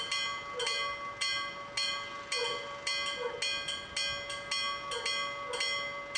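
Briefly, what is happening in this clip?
Level crossing warning bells ringing continuously in rapid, evenly spaced strokes, sounding while the crossing is closed for an approaching train.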